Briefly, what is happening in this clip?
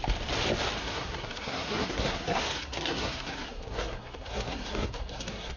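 Rummaging through trash in a dumpster.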